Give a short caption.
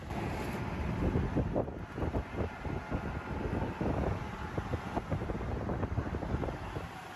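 Case IH Quadtrac tractor's engine running close by, with knocks and rustle on top, loud and uneven for a while.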